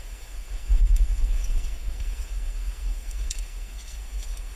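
Climbing rope being handled and tied into, with light clicks, a cluster of them about three and a half seconds in, over a low rumble that is loudest about a second in.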